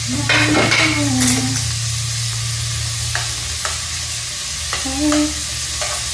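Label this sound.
frying shrimp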